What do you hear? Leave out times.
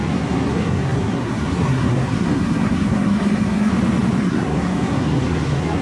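1957 Chevrolet Bel Air's engine idling steadily, a low, even exhaust note throughout.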